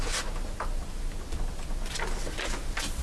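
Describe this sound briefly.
Scattered light clicks and rustles of trading cards, plastic sleeves and pack wrappers being handled and cleared off a table, at irregular intervals.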